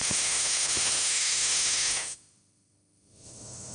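Compressed air hissing from an air compressor's hose, blown at a spinning fidget spinner; the blast cuts off suddenly about two seconds in.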